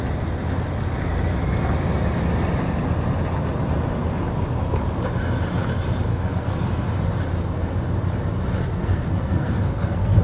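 Steady low outdoor rumble with a hiss of background noise, and a few faint clicks in the second half.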